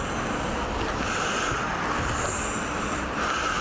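Steady wind and road noise from a motorcycle on the move, with wind rushing over the microphone.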